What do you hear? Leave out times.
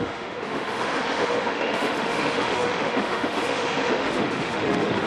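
Norfolk Southern freight train of container flatcars rolling past close by: a steady rumble of wheels on rail with a rhythmic clickety-clack over the joints, and a steady tone running through it.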